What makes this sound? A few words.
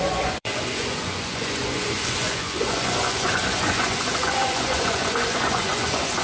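simmering pot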